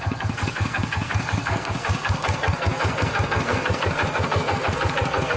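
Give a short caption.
Single-cylinder diesel engine of a two-wheel hand tractor running steadily, with an even, rapid beat of firing pulses.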